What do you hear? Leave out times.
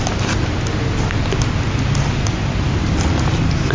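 Ballpoint pen writing on a lined notebook page: a quiet, irregular run of short scratches and ticks as the strokes are made, over a faint low hum.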